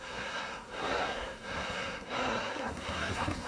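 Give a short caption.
A person panting hard.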